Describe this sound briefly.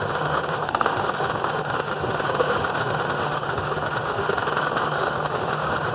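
Scroll saw running, its fresh number 7 non-reverse-tooth blade cutting steadily through a thick glued-up wood blank for a compound cut, a heavy cut that warms the blade.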